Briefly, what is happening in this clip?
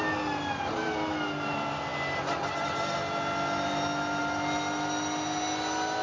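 Porsche 911 GT3 Cup race car's flat-six engine at racing speed, heard from inside the cockpit.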